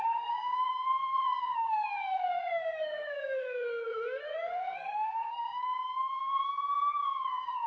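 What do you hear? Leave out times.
Emergency siren in a slow wail.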